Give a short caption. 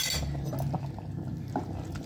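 A spoon and a wooden spatula clinking and knocking against a metal pressure-cooker pot as ground pepper is stirred into soup.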